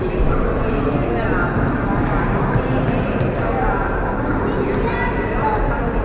Верона, Италия - Verona Porta Nova. Railway station
Verona Porta Nova. Railway station. Anonsment about trains delay